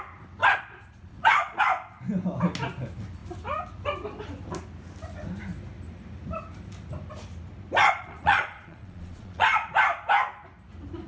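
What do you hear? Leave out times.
Poodle barking at a balloon, short sharp barks in clusters of two or three.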